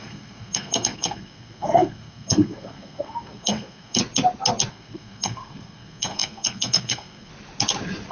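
Sharp clicks of a computer mouse button, coming singly and in quick runs of two to five.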